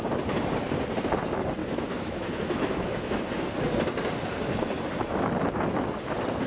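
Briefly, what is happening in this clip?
Norfolk Southern intermodal freight train passing close by.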